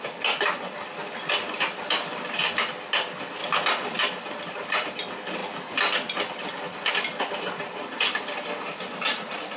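Hotpoint Smart 9kg washing machine tumbling a wash, its drum turning wet laundry through the water, with irregular sharp clicks and knocks about once or twice a second.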